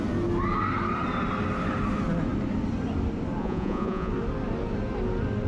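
Steel roller coaster train running along its track: a steady low rumble, with a rising-then-falling whine from about half a second to two and a half seconds in.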